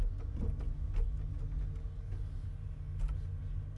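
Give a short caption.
Timber crane at work, loading logs: a steady engine-and-hydraulic hum runs under occasional knocks of wood and metal.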